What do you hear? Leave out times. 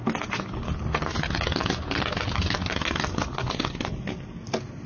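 Rapid, irregular crackling and clicking flutter, presented as butterfly wings flapping.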